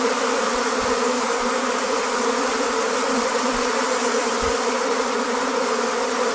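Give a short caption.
Dense, steady buzzing of a honey bee swarm in flight, thousands of bees pouring out of and around the hive entrance as the colony swarms, with scattered soft low bumps.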